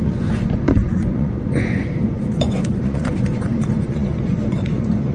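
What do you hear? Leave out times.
A kitchen knife and plate being handled while a sandwich is cut and picked up: scattered light clicks and clinks.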